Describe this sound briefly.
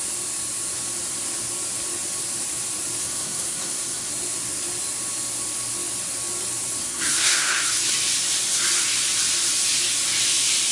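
Steady hum from a CNC milling machine.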